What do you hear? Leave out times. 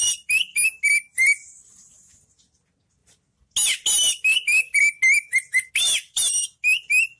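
Orange-headed thrush (anis merah) singing in four bursts of rapid, sharp notes, each burst ending in a run of notes that steps down in pitch, with short pauses between the bursts.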